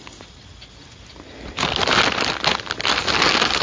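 Crunchy peta, a baked cassava-starch biscuit, being chewed close to the microphone: a dense crackling crunch that starts about halfway through and lasts about two seconds.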